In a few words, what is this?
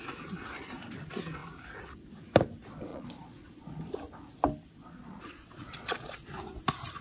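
rooster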